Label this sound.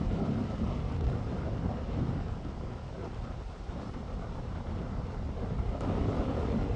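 wind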